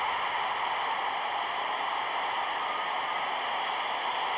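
Stadium crowd cheering a goal in one loud, steady roar.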